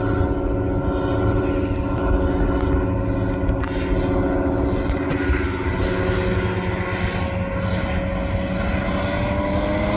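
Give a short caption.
Phantom ultralight aircraft's engine and propeller droning steadily as it flies overhead.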